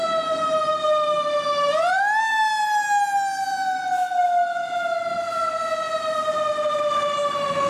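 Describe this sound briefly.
Fire engine siren wailing on an emergency response: its pitch climbs.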